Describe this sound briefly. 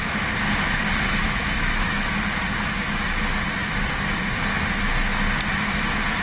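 Car at speed on a race track: engine running steadily, heard under a heavy rush of wind on the camera's microphone, which sits outside on the rear deck.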